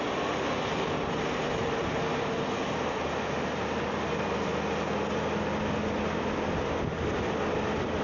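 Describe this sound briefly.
Hitachi excavator tipping gravel from its bucket into a Scania tipper truck's steel body.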